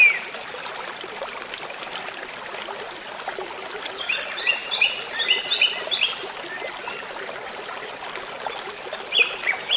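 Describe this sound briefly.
A shallow rocky river rushing and splashing over boulders in a steady wash.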